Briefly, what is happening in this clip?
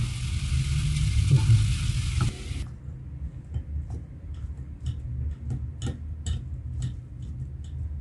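Diced onion sizzling in oil in a nonstick frying pan while a slotted wooden spatula stirs it, scraping and knocking on the pan.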